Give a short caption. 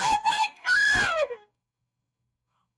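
A woman's loud, wordless cries of shock: two drawn-out cries close together.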